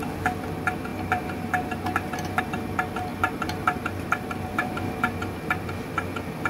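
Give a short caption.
Small gamma Stirling engine running.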